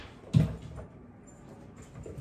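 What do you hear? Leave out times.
Handbag being searched by hand: scattered handling knocks and clicks.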